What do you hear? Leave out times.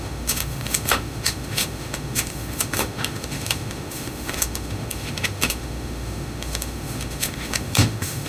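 Light, scattered clicks and taps of trading cards and a rigid plastic top loader being handled and a card slid into the holder.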